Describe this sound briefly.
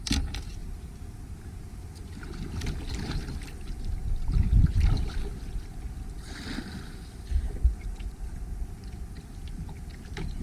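Water sloshing and splashing around a fishing kayak, in irregular swells, over a steady low rumble.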